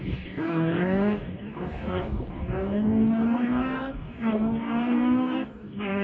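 Competition car engine driven hard, its pitch climbing under acceleration and dropping back four or five times as the revs fall between pulls.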